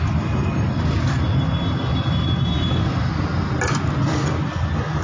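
A steady low rumble, with a few sharp clicks of brass air-line fittings and nylon tubing being handled as the hoses of a six-trumpet air-horn set are pushed onto their distribution block, about three seconds in and again near the end.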